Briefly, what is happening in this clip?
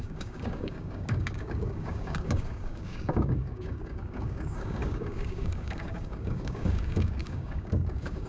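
Small fishing boat on the water: a steady low rumble with scattered clicks and knocks, and a few louder thumps.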